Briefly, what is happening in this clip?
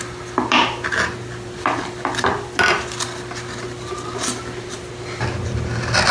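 Hand gouges cutting and scraping into a wooden woodcut block: short, irregular scraping strokes and small taps.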